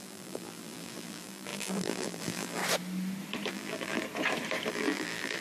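Handling noise from a rubber-and-plastic gas mask (Avon FM53) being picked up and turned over on a wooden table: one sharp click about one and a half seconds in, then a run of light, irregular clicks and taps. A faint steady hum runs underneath.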